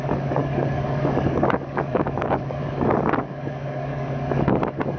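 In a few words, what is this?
diesel engine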